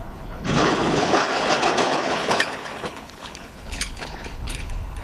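Bicycle ridden down a long sheet-metal playground slide: a loud rattling rumble of tyres and frame on the steel for about two and a half seconds. A few sharp clatters follow as the bike wrecks at the bottom.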